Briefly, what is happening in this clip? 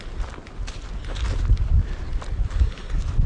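Footsteps crunching through a thick layer of dry oak leaves on a trail at a steady walking pace.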